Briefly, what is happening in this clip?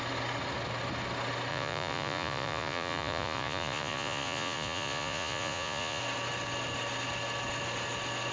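Metal lathe running and cutting a steel ring held in its chuck, a steady motor hum under a higher whine.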